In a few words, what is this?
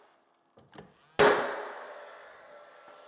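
nail gun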